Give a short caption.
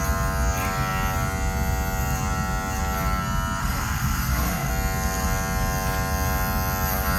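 Cordless pet grooming clipper running with a steady, even buzz while it clips the fur on a dog's paw.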